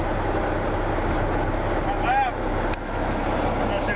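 Semi-truck diesel engine running at low speed, a steady low drone heard from inside the cab. A brief voice sound breaks in about two seconds in.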